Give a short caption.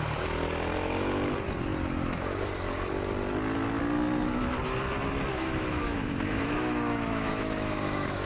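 KTM 500 EXC's single-cylinder four-stroke engine under way, its pitch rising and falling again and again as the throttle is opened and closed and the gears change.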